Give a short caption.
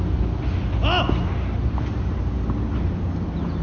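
Tennis ball struck by a racket.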